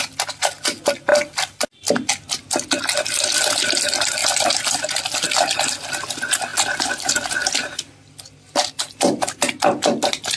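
Pestle pounding tomatoes and green chillies in a granite stone mortar, crushing them to a coarse paste: rapid strokes, several a second, crowding into a steady crushing run in the middle, with a brief pause about seven and a half seconds in before the strokes resume.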